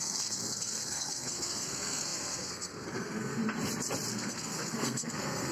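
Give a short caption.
Diesel engine of an SDLG wheel loader running while it loads material.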